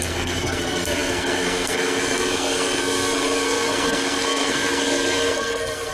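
A steady motor hum with a few held tones over a whirring hiss, swelling at the start and fading near the end.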